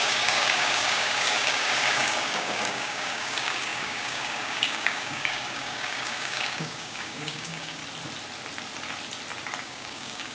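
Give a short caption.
Par-boiled pasta deep-frying in hot oil in a steel kadhai: a steady crackling sizzle with small pops that slowly grows quieter as the moisture from the freshly boiled pasta cooks off.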